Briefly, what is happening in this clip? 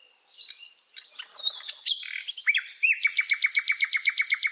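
Common nightingale singing: varied, loud phrases that include fast rattling runs of rapidly repeated notes, broken by short pauses and softer, lower notes.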